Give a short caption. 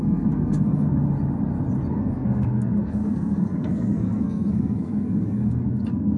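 Bogdan T701.10 trolleybus running, heard from inside the cabin: a steady low hum and rumble, with a few small knocks and rattles.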